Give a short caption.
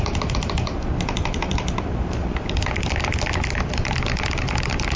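Fast typing on a custom-built mechanical keyboard: a steady stream of key clacks.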